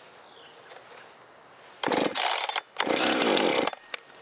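Husqvarna two-stroke chainsaw being pull-started: two quick pulls of the recoil starter cord about halfway through, each about a second long. The engine turns over without catching.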